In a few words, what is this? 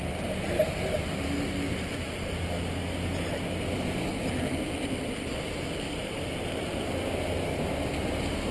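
vehicles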